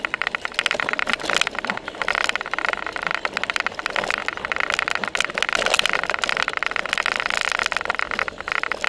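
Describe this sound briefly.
Cyclocross bike ridden over a grass course, heard from a camera mounted on its seat.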